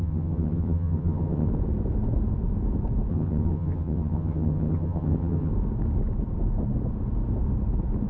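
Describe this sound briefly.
Steady road and engine noise of a car being driven, heard from inside the cabin: a continuous low rumble with a faint steady hum.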